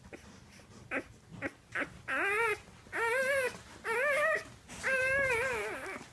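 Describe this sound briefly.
Black Labrador whimpering.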